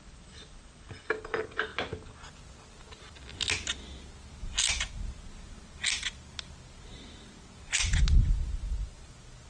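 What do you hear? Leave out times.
A run of about seven sharp clicks in quick succession.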